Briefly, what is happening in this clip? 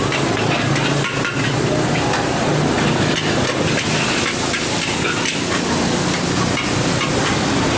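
Street-food stall cooking: repeated sharp metal clanks and knocks over a steady hiss of frying.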